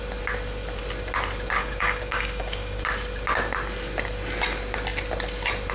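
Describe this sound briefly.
Metal spoon clinking and scraping against a glass bowl and a steel kadhai: light, scattered clicks in small clusters as condensed milk is scooped out and the mixture is stirred.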